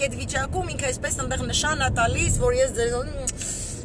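A woman talking inside a car, over the low, steady rumble of the car being driven.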